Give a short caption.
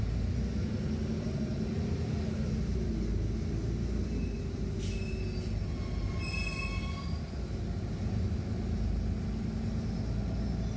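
City bus driving, heard from inside the passenger cabin: steady engine and road noise.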